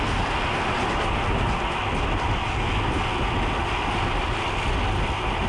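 Wind rushing over the microphone of a bicycle-mounted camera at a riding speed of about 20 mph, a steady, loud rumble strongest low down.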